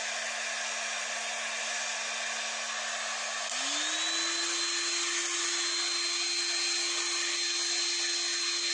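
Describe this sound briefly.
2000-watt hot air gun running, its small blower fan pushing air with a steady hum and a thin high whine.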